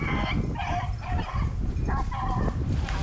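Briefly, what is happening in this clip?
Rabbit hounds baying in repeated calls while running a rabbit, over a steady low rumble.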